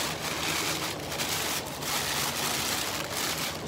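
White wrapping rustling and crinkling in a series of short, irregular bursts as it is unfolded by hand from a small wallet.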